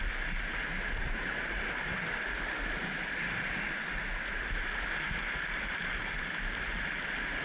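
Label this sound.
ocean surf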